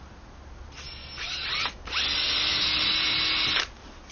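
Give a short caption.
Cordless drill with a 3 mm bit drilling a pilot hole through the bow of a Royalex canoe.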